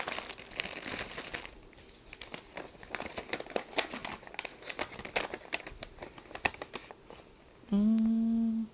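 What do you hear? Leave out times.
Clear plastic packaging crinkling and rustling as hands pull it off a rolled diamond-painting canvas and bags of drills.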